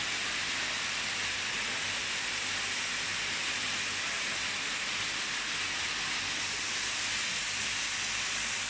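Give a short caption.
Lotion pump assembly machine running, its vibratory bowl feeders shaking loose plastic pump parts along their tracks: a loud, steady rattle and hiss.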